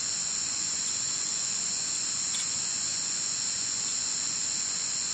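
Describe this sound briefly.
Steady chorus of evening insects, several high trills held at once without a break.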